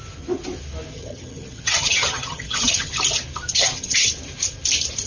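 A wet cloth washing a cow's udder: water splashing and dripping in a quick, irregular run of splashes, two or three a second, starting about one and a half seconds in.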